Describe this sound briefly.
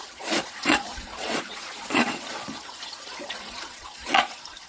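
A steady hiss.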